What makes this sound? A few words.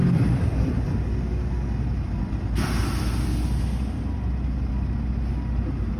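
truck engine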